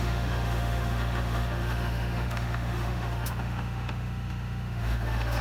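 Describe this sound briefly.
Komatsu D20A crawler bulldozer's diesel engine running steadily with a low, even hum.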